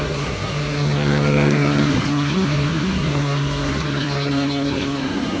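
An engine runs steadily at one pitch, starting under a second in and fading near the end. A small bird gives a short descending trill of high chirps about four seconds in.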